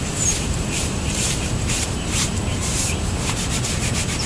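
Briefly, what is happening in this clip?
Irregular short scraping and rustling strokes over a steady low rumble.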